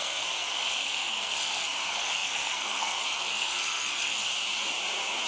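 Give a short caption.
Self-service car-wash pressure washer spraying water onto a walk-behind tiller: a loud, steady hiss.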